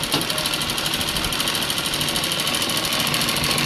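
Arihant sewing machine driven by a small electric motor, running steadily and stitching cloth, its needle going up and down in a fast, even rhythm.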